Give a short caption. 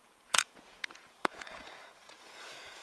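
Small plastic toy figurines being handled and set down on a wooden desk: a few sharp clicks and knocks.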